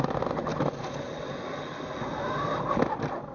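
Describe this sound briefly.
Small electric motor of a remote-control toy car whining up and down in pitch as it speeds up and slows again and again, driving over a wooden floor. It stops briefly several times.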